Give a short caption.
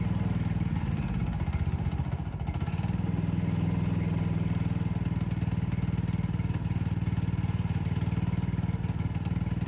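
Subaru Robin SP170 single-cylinder four-stroke engine running on the freshly repaired scooter, with its speed rising and easing several times.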